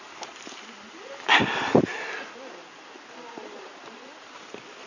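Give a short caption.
A climber's effortful breathing and short vocal grunts on hard moves, broken by scattered sharp knocks and scuffs of contact close to the camera.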